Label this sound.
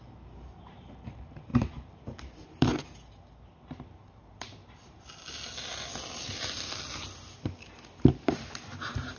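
rotary cutter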